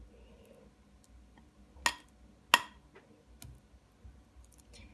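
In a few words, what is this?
glass bowl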